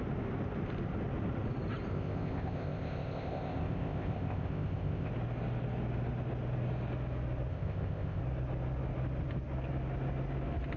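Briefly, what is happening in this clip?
Interior drone of a 1997 Geo Metro under way: a steady low engine and drivetrain hum with road and tyre noise from a wet road.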